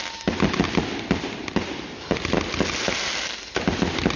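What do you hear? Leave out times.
Several consumer fireworks going off together.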